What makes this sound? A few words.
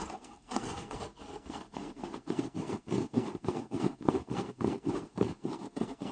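box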